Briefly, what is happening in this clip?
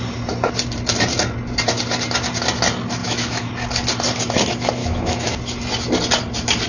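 A blade cutting a whole hilsa fish into pieces: repeated short, irregular cutting strokes through flesh and bone, over a steady low hum.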